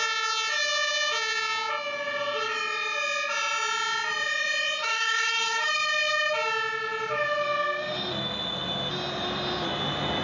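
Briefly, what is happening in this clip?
German emergency vehicles' two-tone sirens (Martinshorn) alternating between two pitches.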